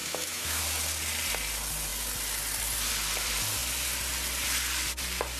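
Chicken pieces in curry paste sizzling and frying in a nonstick wok while a wooden spatula stirs and scrapes them, with a couple of sharp knocks. The meat is cooking down until its water cooks out.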